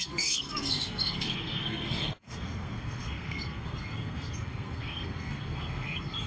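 Many caged birds chirping and tweeting together in many short, overlapping calls over a steady background noise. The sound drops out for an instant about two seconds in, then the chirping carries on.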